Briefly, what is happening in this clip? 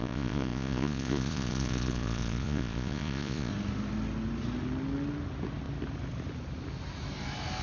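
Motorcycles passing one after another, their engines revving up and falling away as each goes by, with several louder passes over a steady background of engine noise.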